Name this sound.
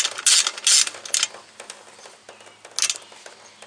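ratchet wrench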